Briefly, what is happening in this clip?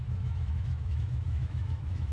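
1964 Chevrolet Chevelle's 350 small-block V8 idling steadily, a low even rumble through its headers and new dual exhaust with Flowmaster-style mufflers.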